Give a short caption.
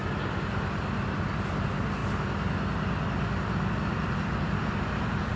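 Vossloh G1206 diesel locomotive engine running with a steady low drone.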